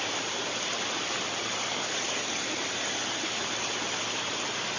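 Steady loud rush of fast floodwater churning and foaming as it pours across a flooded street.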